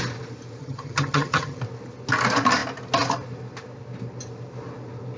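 Plastic measuring cup clicking and knocking against a bowl as broth is scooped, then a burst of sizzling and splashing for about a second as the broth is poured into a hot pan of browned rice and vermicelli. A steady low hum runs underneath.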